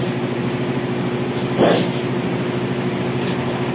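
Steady low hum, with one short, sharp sound a little under two seconds in.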